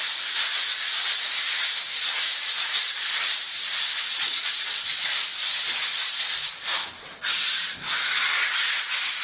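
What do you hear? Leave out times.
Hand sanding of a filled plaster wall with fine P180 sandpaper: continuous rasping back-and-forth strokes.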